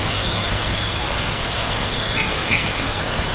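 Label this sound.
insects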